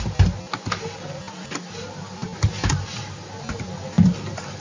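Computer keyboard typing: scattered, irregular keystrokes, with one louder keystroke about four seconds in.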